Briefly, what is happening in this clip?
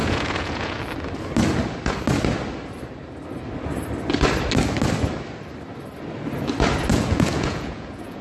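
Aerial firework shells bursting overhead.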